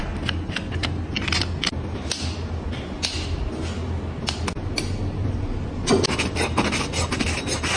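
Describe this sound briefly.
Horse hoof being trimmed.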